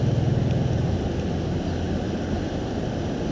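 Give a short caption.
Steady low rumbling background.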